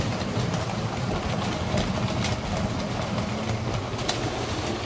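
H0-scale model steam locomotive (DB Class 54) running along the track: a steady low rumble of wheels and motor, with scattered clicks as the wheels pass rail joints.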